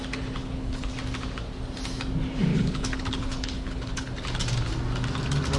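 Typing on a computer keyboard: a run of key clicks, sparse at first and coming thick and fast from about halfway in.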